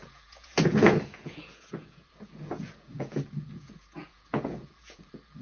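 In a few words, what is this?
knocking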